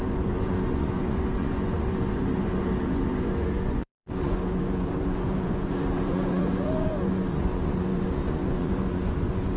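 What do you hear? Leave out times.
Outboard motor running at a steady cruising speed on a small aluminium boat under way, its steady hum mixed with a rush of wind and water.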